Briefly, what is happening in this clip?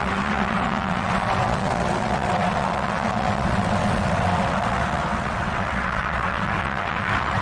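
Highway traffic noise.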